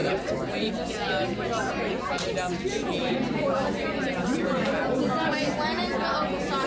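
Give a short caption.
Many students talking at once in a classroom: overlapping, indistinct chatter with no single voice standing out.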